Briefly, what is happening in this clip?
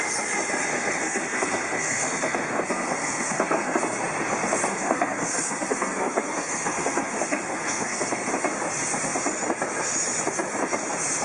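Long freight train of container wagons, hauled by a JR Freight EF210 electric locomotive, running past at speed.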